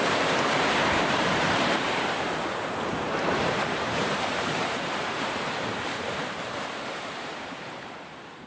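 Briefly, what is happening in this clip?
Rough sea surf: waves breaking and foam washing in, a continuous rush that swells and eases.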